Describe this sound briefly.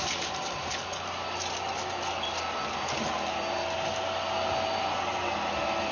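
Hart bagless upright vacuum cleaner running steadily on carpet.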